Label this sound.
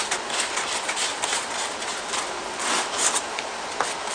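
paintbrush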